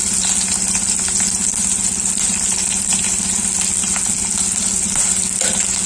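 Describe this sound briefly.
Sliced onions sizzling in hot ghee and oil in a pressure pan, being sautéed with whole spices and stirred with a wooden spatula.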